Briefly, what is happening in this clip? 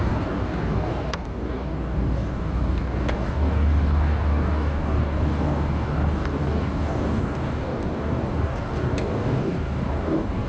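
Steady low rumble of road traffic, with wind on the microphone.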